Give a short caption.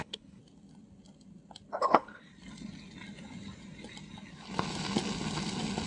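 Miniature doenjang stew bubbling and simmering in a small earthenware pot, with a few sharp clicks.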